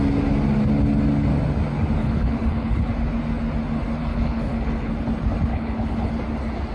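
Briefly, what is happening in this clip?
Diesel multiple unit pulling away and receding, its engine drone steady and fading gradually.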